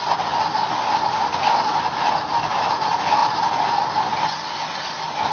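Comandante C40 Mk IV hand coffee grinder being cranked, its burrs crushing coffee beans in a steady, wavering crunch.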